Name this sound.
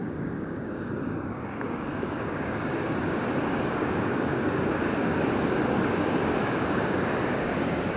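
weir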